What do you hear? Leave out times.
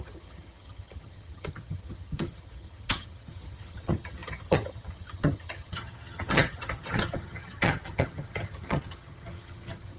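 Irregular light clicks and taps of hard plastic parts being handled and fitted, as a refrigerator's thermostat and control housing are worked back into place.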